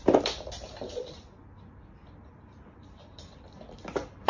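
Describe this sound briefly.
A few sharp knocks and clatters.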